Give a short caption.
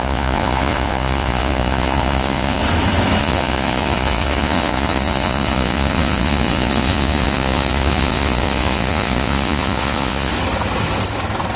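Hastings diesel-electric multiple unit's diesel engine running hard as the train pulls away, a clattering, knocking engine note over a heavy rumble.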